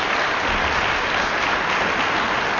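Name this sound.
applause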